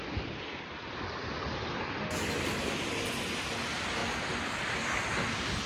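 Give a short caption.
Sea waves washing steadily onto the beach, with wind buffeting the microphone.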